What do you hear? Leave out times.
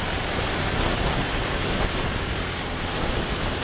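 Cagiva Navigator's V-twin engine running steadily at road speed under a heavy rush of wind on the microphone.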